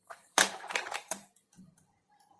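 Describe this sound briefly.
Knife and fingers clicking and scraping against plastic bottle caps on a plastic tray while freeing steamed rice papads from the caps.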